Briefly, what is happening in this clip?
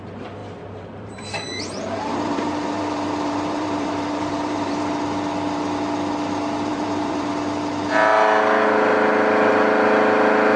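Metal clicks and clanks of a steel billet being clamped in milling-machine vises by hand.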